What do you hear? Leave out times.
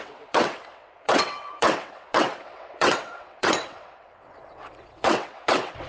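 Handgun fired rapidly in pairs and short strings on an IPSC practical-shooting stage, with brief pauses between strings while the shooter moves to new positions.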